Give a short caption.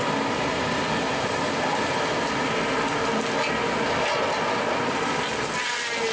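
Engine-driven tree-cutting machinery running steadily while sawing through wood.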